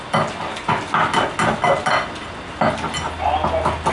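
A metal stirring utensil clinking and scraping against a ceramic bowl in irregular strokes, mixing flour into yeast water to start a pizza dough.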